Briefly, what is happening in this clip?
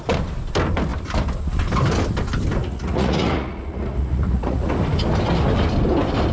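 Old electric stove being lifted and slid into a pickup truck bed: its sheet-metal body scrapes over the tailgate and bed liner.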